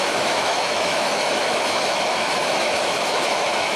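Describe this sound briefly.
Diesel-hauled intercity passenger train of PT INKA-built coaches passing close by.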